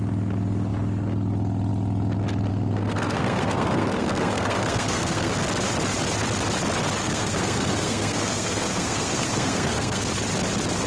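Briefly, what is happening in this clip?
Motorcycle engine running at a steady cruising speed, a low even hum.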